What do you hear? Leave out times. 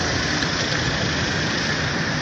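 Steady street noise.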